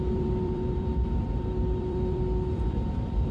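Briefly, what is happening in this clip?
Cabin noise of an Airbus A320neo taxiing on its Pratt & Whitney geared turbofans at idle: a steady low rumble with a constant hum.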